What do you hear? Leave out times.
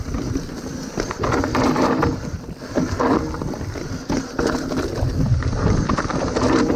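Mountain bike riding down a rough trail: tyres on dirt and stones, with the bike rattling and knocking over bumps. A steady buzz comes and goes several times.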